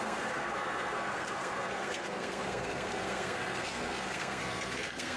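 Tree baler's engine running steadily, with scattered crackles from about one and a half seconds in as a fir tree's branches are pushed through the baling ring.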